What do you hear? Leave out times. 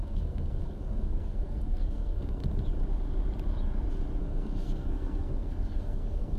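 Vehicle engine running at low speed while driving over a rough farm track, heard from inside the cab, with a few sharp knocks and rattles now and then.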